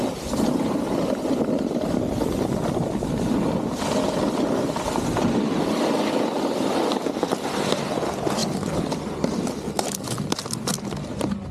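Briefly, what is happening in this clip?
Snowboard sliding and carving over firm groomed snow, a steady scraping rush mixed with wind buffeting the microphone.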